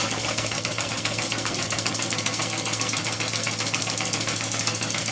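Small air-cooled hot-air Stirling engine fan running, its linkage making a fast, even, faint ticking over a low steady hum.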